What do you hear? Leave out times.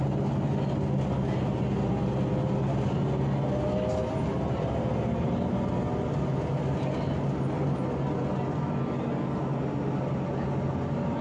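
Detroit Diesel Series 50 four-cylinder diesel engine of a New Flyer D40LF transit bus heard from inside the passenger cabin, running under load as the bus pulls away and gathers speed.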